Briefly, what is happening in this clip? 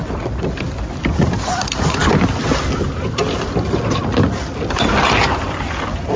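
Small fibreglass sailboat hull, a 1977 Alcort Sunfish, moving under sail through light chop: water rushing and slapping irregularly against the hull.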